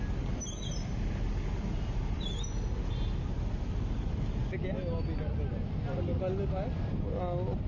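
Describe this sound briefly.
Loud, steady rumbling outdoor noise from a pipeline repair site, like a running engine or nearby traffic.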